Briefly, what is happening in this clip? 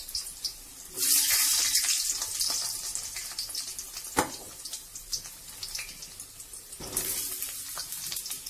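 Brinjal pieces going into hot mustard oil in a steel kadai, sizzling and crackling.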